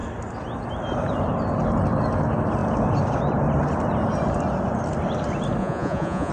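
Footsteps and rustling of a walk with a leashed dog, moving from a paved path onto grass, louder through the middle.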